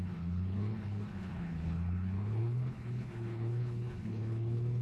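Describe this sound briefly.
Off-road Jeep engine revving in repeated surges.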